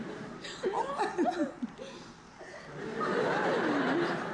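Audience laughter at a comedy sketch: a few short vocal bursts about half a second in, then a louder swell of laughter lasting about a second and a half in the second half.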